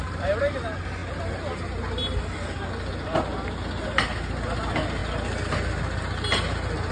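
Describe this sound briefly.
Many people talking in an open-air crowd over a steady low rumble.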